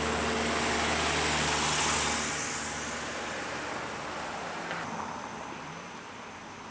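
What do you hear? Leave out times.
A motor vehicle passing close.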